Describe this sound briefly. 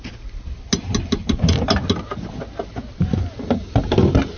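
Chopped vegetables frying in an aluminium pot on a small gas burner, with a faint sizzle, while a metal spoon and ladle clink and scrape against the pot as they are stirred.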